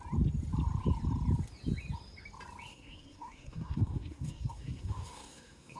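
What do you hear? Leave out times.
An African bush elephant feeding on a bush at close range.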